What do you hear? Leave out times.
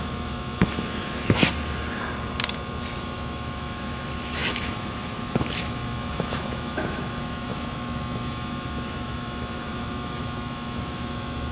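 Steady electrical hum of a shop's room tone.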